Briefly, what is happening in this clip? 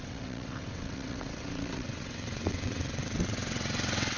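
1982 Honda Hondamatic motorcycle's parallel-twin engine running as the bike approaches across dirt.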